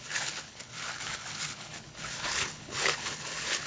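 Bubble wrap crinkling and rustling as it is handled and pulled open by hand, with a few louder crackles near the end.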